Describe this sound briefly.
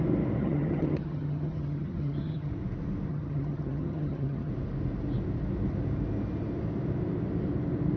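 Steady road and engine rumble heard from inside a moving car.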